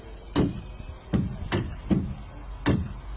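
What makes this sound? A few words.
hammer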